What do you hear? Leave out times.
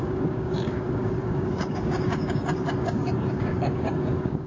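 Steady road and engine noise inside a moving car's cabin, with a constant low hum.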